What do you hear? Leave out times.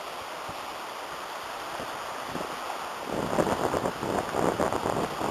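The Afon Artro in spate after heavy rain, a steady rush of fast-flowing river water.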